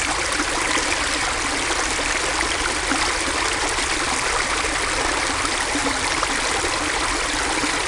nature preserve, Lange Dammwiesen / Annatal, Stranggraben, small stream between two lakes (Großer u. Kleiner Stienitzsee).
(Sony PCM D50, DPA 4060)
Germany